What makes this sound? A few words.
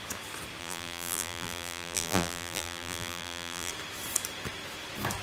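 click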